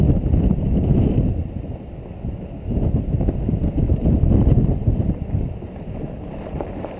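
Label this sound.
wind noise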